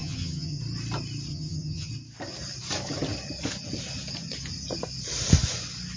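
Light rustling and small clicks of large leaves being handled and laid into a metal wok, over a steady high insect trill. A single heavy thump a little after five seconds in is the loudest sound.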